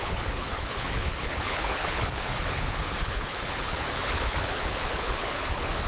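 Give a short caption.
Sea surf breaking and washing up the beach in a continuous rush, with wind rumbling on the microphone underneath.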